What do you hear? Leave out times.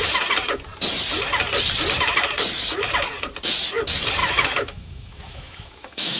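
Cheap airless paint sprayer working: the pump runs while the spray gun hisses in many short on-off bursts as the trigger is pulled and released.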